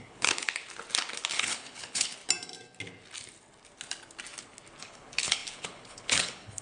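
Foil MRE ration packets crinkling and rustling as they are handled, in a run of short irregular crackles with a quieter stretch in the middle.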